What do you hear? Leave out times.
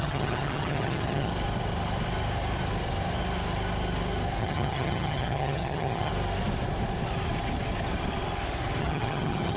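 Honda CT125's small single-cylinder engine running steadily as the motorcycle is ridden, its pitch shifting only slightly, with no sharp changes.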